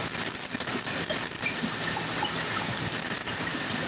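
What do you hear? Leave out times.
Steady rain falling through tree leaves: an even hiss dotted with many small taps of drops.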